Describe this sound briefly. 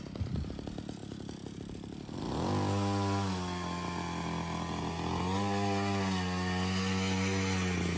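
The small 42cc engine of a homemade motorized scooter-trike running at high revs.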